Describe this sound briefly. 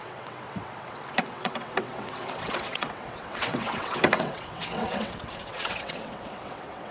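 Handling noise in a small fishing boat as a landed catfish is dealt with.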